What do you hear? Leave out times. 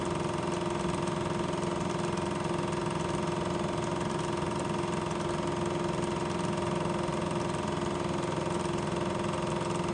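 A loud, steady mechanical drone with constant hum tones, unchanged from shot to shot: the running noise of the projector that played the silent regular 8mm film during transfer, not the trains in the picture.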